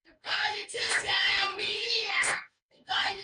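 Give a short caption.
Children shouting and cheering with hand clapping.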